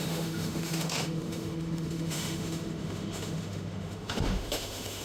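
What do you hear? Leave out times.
Plastic food packets rustling and clicking as they are handled on an open refrigerator's door shelves, over a steady low hum.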